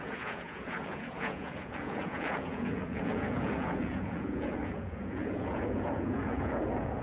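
Dassault Rafale fighter jet's twin M88 turbofan engines, loud jet noise with an irregular crackle as the aircraft flies its display overhead, growing louder near the end.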